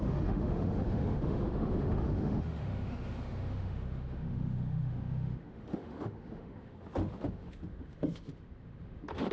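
Small boat outboard motor running at speed with wind on the microphone; the engine note drops a couple of seconds in and the motor stops about halfway through. After it, a series of sharp knocks and clatters.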